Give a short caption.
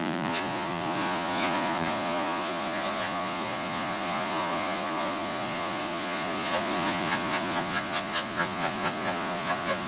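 An engine running amid steady street noise.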